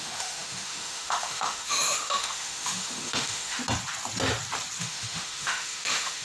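Diced potatoes and carrots frying with ground meat in a frying pan, a steady sizzle, while a wooden spatula stirs them and scrapes against the pan in a series of sharp strokes from about one and a half seconds in.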